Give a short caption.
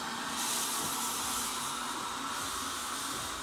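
SE&CR H class steam tank engine No. 263 hissing steam, the hiss swelling louder several times.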